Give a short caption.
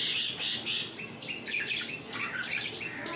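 Budgerigars chattering.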